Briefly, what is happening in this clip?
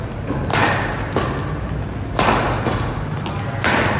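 Badminton rackets striking the shuttlecock in a fast rally.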